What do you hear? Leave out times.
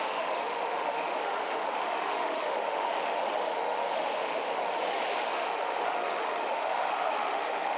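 Locomotive-hauled charter train passing through the station without stopping.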